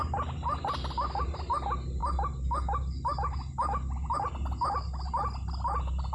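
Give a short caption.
White-breasted waterhen calling.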